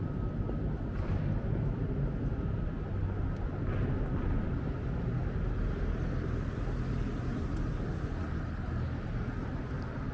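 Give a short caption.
Night-time city street ambience.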